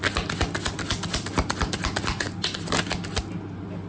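A deck of tarot cards being shuffled by hand: a quick run of card slaps, about six a second, that stops about three and a half seconds in.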